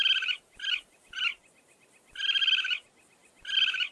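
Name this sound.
raccoon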